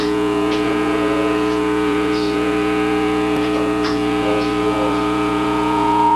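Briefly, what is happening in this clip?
Steady electric hum from the band's amplified gear, a held buzzing drone with a few faint clicks.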